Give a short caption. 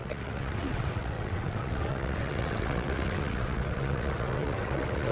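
Douglas DC-6A's four Pratt & Whitney R-2800 radial piston engines running as the airliner taxis past, a steady propeller rumble that grows louder as it draws near.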